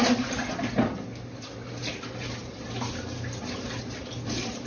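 Water running from a kitchen tap, with one sharp knock about a second in.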